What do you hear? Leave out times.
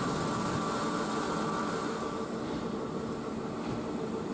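South Western Railway Class 442 electric multiple unit pulling out of the platform and rolling past, with a steady electrical hum and whine from the train.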